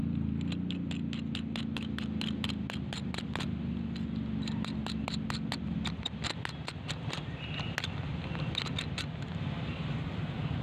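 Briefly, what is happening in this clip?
A small motorcycle engine idling in rain, under a steady hiss.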